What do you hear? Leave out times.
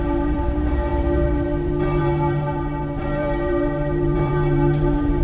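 The full peal of the Dresden Frauenkirche's church bells: several swinging bells ringing together in a steady stream of overlapping strikes, their tones hanging on between strokes.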